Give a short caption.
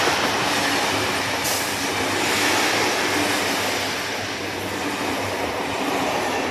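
Steam train 3801, a NSW C38-class Pacific locomotive, and its carriages passing at speed, with the rush of the locomotive and the wheels running over the rails.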